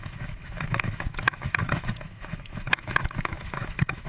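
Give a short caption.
Mountain bike ridden fast along a dirt trail, heard from a camera on the rider: a continuous rumble of wind on the microphone and tyres on dirt, with frequent rattles and knocks from the bike jolting over bumps.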